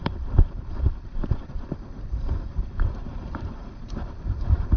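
Footsteps crunching on a gritty concrete path, an uneven run of short knocks and clicks, with handling knocks from the handheld camera pole and wind rumbling on the microphone.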